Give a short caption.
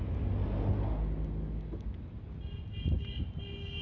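Motor scooter passing close with its engine running over low road-traffic rumble.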